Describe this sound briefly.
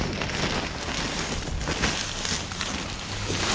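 Fabric motorcycle cover rustling and crinkling as it is pulled and handled over a dirt bike.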